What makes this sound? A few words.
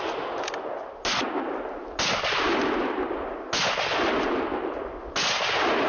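rifle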